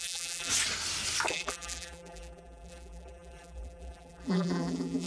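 Sheets of scrapbook paper sliding and rustling on a cutting mat, with a sharp tap about one and a half seconds in. Near the end comes a short pitched vocal sound lasting under a second.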